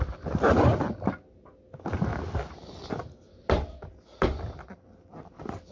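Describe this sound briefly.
Hands handling and scraping a cardboard soda 12-pack box.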